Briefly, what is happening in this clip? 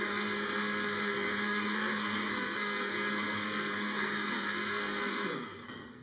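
Countertop blender motor running at full speed, blending ice, water and chopped vegetables into a runny smoothie.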